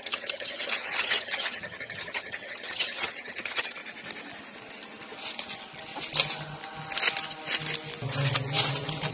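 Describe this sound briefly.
Puppies suckling from their standing mother dog: irregular wet sucking and smacking clicks with small scuffling noises.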